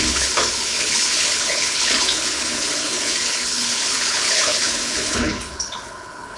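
Kitchen tap running onto a plate as it is rinsed in a stainless steel sink, with a few light knocks of crockery; the water is shut off about five and a half seconds in.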